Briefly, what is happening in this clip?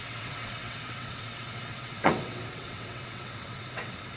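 Freight train of tank cars coming to a stop.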